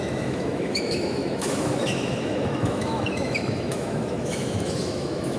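Badminton rally: several sharp racket hits on the shuttlecock about a second apart, with sneakers squeaking on the wooden court and spectators chattering in the background.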